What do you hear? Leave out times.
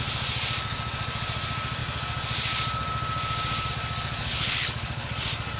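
A small gas engine runs steadily under a constant whine, while water from a hose wand hisses onto the sanded paver patio.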